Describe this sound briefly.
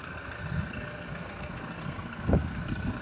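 A vehicle engine idling steadily, with a few dull low thumps.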